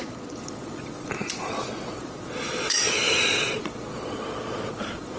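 A metal fork and a wooden spoon clinking and scraping as they stir noodles in a foam takeout container, with one sharp clink about three seconds in followed by about a second of hiss.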